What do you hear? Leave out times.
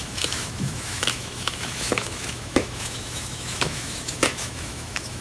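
Hands crushing and crumbling blocks of gym chalk over a tray of loose chalk pieces: a dense run of dry crunches and crackles.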